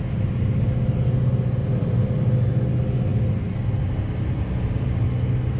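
Tractor engine running at a steady speed while pulling a seed drill combination slowly across ploughed ground, a constant low hum with no change in pitch.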